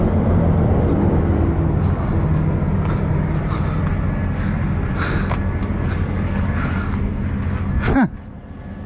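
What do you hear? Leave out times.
Road train truck's diesel engine idling steadily.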